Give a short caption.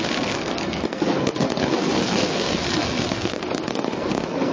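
Fireworks display.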